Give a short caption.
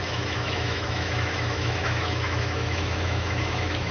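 Water from a hose pouring into a 55-gallon glass aquarium, splashing steadily onto the bottom as the tank fills, with a steady low hum underneath.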